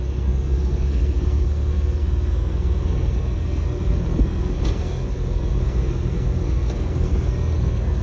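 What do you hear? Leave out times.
Car driving slowly along a street of interlocking concrete pavers, heard from inside the cabin: a steady low rumble of engine and tyres.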